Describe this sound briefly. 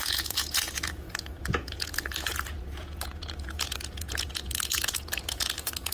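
Foil wrapper of a Pokémon booster pack crinkled and crackled in the hands as it is worked at to tear it open, a run of irregular crackles, denser in a few clusters, over a low steady hum.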